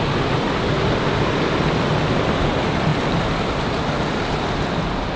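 Small rocky mountain stream running over stones beneath a footbridge: a steady rushing of water that eases slightly toward the end.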